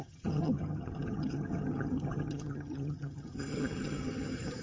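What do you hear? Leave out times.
Underwater sound of a scuba diver breathing.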